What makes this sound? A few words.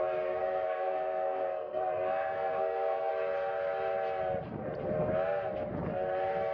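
train whistle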